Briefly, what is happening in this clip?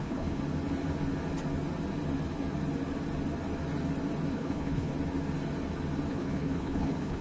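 A five-bell church peal in E-flat, rope-rung, heard from the ringing chamber beneath the bells: many bell tones overlap in one continuous ringing, with an even beat of strokes in the lower bells.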